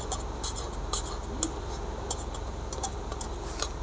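Pen writing on paper: a quick, irregular series of short scratching strokes as a word is written out by hand, over a low steady hum.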